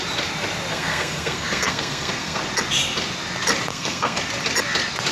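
Boatyard background: a steady low machine hum with irregular sharp clicks and knocks over it.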